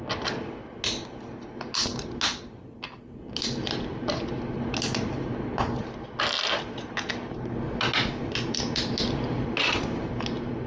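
LEGO bricks clicking and clacking as they are handled and pressed together: a string of sharp, irregular plastic clicks, the loudest about six and a half seconds in.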